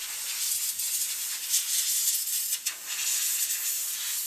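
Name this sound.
hiss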